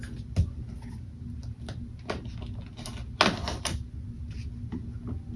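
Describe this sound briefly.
Fingers picking and prying at the metal staples and flaps of a sealed cardboard box, giving irregular sharp clicks and scrapes.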